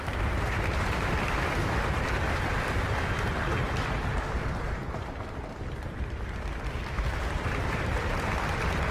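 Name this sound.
applause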